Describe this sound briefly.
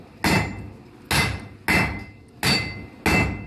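Blacksmith's hammer forging hot iron on an anvil.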